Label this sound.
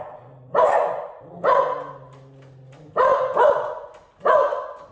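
dog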